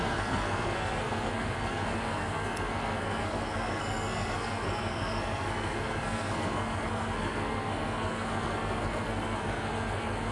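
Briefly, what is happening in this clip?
Freight train of covered steel-coil wagons rolling past: a steady rumble and clatter of wheels on rail.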